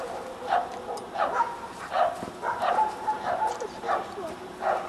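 Dog barking in a steady series, about eight barks a little under a second apart.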